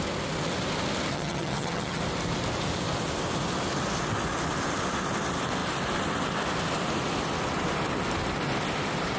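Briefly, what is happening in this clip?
Heavy thunderstorm rain pouring down steadily.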